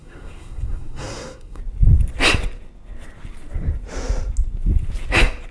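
A woman's breathing paced to kettlebell hang clean reps: a drawn-in breath, then a sharp forceful exhale, twice over, with dull low thuds from the movement underneath.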